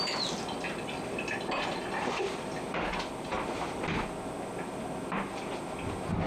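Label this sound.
faucet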